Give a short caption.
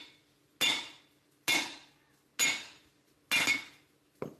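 Sledgehammer blows on a steel driving disc over the bore of a cast spoked (artillery-type) truck wheel hub, driving the bearing cup and spacer ring home.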